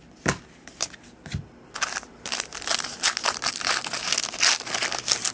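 Crinkling of a trading-card pack's wrapper as it is handled, dense and continuous from about two seconds in, after a few light clicks of cards being moved.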